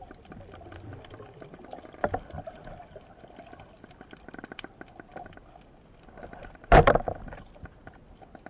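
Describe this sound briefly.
Underwater sound picked up by an action camera in its waterproof housing: a steady, muffled watery background with a fine crackle, broken by several sharp knocks.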